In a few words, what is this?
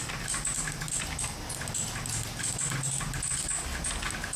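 computer keyboard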